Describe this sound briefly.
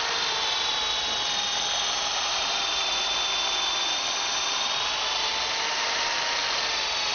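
Cordless drill running steadily, its bit boring a tap hole into a maple trunk for sap. The motor's whine wavers slightly up and down in pitch as the bit bites and eases.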